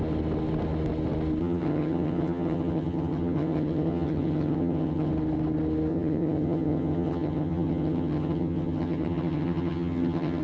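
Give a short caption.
A poling skiff's outboard motor running steadily at cruising speed: a constant engine drone at an even pitch.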